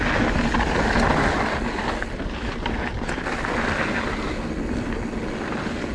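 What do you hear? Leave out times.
Mountain bike rolling along a dirt singletrack: steady tyre noise on dirt and gravel, with occasional knocks as the bike goes over bumps. Wind buffets the microphone.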